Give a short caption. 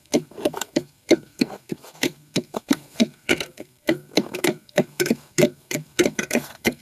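Kitchen knife cutting guava into pieces on an aluminium tray.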